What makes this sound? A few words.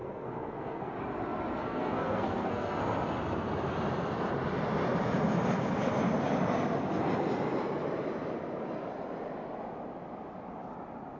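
jet airliner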